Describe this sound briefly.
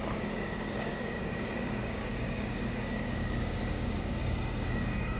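Outdoor air-conditioning condenser starting up after its contactor was replaced.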